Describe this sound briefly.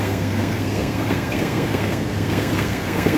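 Steady rattling clatter of many plastic play balls running through a ball-pit playground's pipe system, over a constant machine hum. The level stays even, with a few louder clicks here and there.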